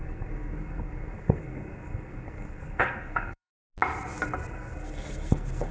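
Dried shrimp frying in a little coconut oil in a non-stick pan, quiet apart from a few light knocks. After a brief dropout about three and a half seconds in, the shrimp is stirred around the pan, giving faint scraping and rustling.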